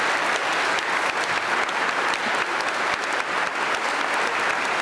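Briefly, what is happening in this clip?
A congregation applauding steadily, many people clapping at once in a large reverberant cathedral.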